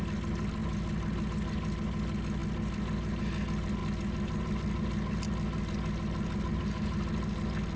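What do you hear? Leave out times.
Boat motor running steadily at low speed, an even hum throughout.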